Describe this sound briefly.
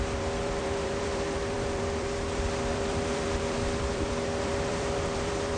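Boat outboard motor running at a steady cruising pitch, pushing an inflatable boat along the river, with wind and water rush underneath.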